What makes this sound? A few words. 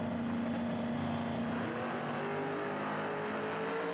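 race car engine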